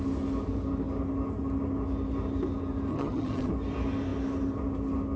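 Steady mechanical hum with one constant low tone, with a couple of faint crackles as the dry skin of a red onion is peeled by hand.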